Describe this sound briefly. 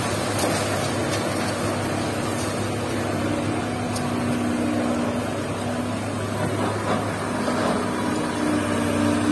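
Komatsu PC200-6 hydraulic excavator's diesel engine running steadily under load.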